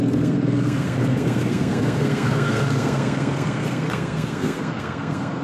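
Motorcycle engine of a sidecar becak running at low, steady revs, slowly growing quieter.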